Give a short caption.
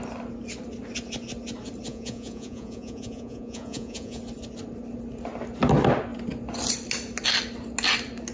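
A wooden spoon knocks and scrapes in a ceramic bowl, mixing a grated-carrot meat filling.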